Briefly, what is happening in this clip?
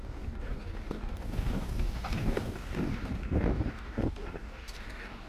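Wind buffeting the mountain biker's POV camera microphone, over the rumble of knobby tyres rolling fast on dirt singletrack, with scattered knocks and rattles as the bike goes over bumps and roots.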